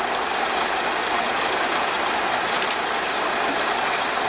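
Steady, even drone of diesel heavy equipment running: crawler sideboom tractors working at the track, with no distinct knocks or changes.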